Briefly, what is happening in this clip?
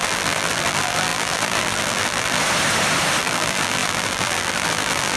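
Steady rushing of a nearby river or mountain stream, an even noise that does not change.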